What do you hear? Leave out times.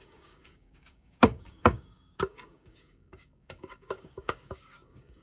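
A utensil scooping and spreading mashed potato over a filling in baking dishes: irregular clicks and knocks against the dish with some soft scraping.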